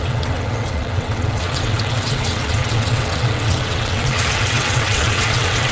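Chicken thigh pieces in a gochujang marinade sizzling in a non-stick frying pan over medium heat, the sizzle growing louder about two seconds in and again past four seconds. A steady low hum runs underneath.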